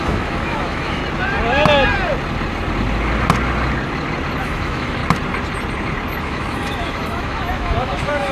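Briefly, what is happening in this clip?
Diesel engines of halted military vehicles (Humvees and a cargo truck) idling steadily.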